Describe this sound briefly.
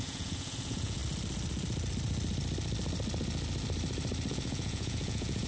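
Lego pneumatic V8 engine with a flat-plane crank, running on compressed air at about 40–45 PSI. It gives a steady, rapid rumble over a constant hiss of exhausting air.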